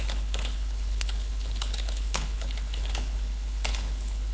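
Computer keyboard typing: a dozen or so irregular key clicks, over a steady low hum.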